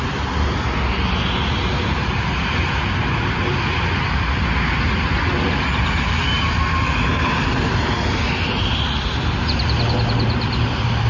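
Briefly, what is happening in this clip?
Steady highway traffic.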